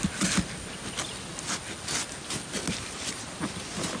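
Knife cutting lengthwise through a whole watermelon, the rind giving a few scattered faint cracks and clicks as the blade works through it.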